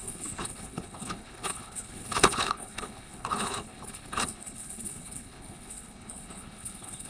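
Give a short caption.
Black stork handling sticks on its nest.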